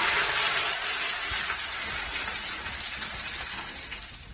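Whole angel fish sizzling in hot oil on an oven tray: a steady frying hiss that starts suddenly and slowly dies away.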